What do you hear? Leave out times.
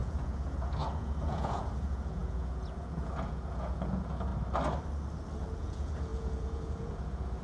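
Diesel engine of a Caterpillar 320 crawler excavator running steadily as its bucket digs through rocky rubble, with sharp, irregular clanks and knocks of stone and concrete against the steel bucket.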